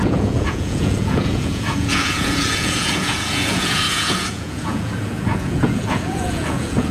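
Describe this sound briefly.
A steam-hauled train of coaches running behind GWR 5101 Class tank locomotive No. 5199, heard from a carriage window: a steady rolling rumble with wheels clicking over rail joints and points.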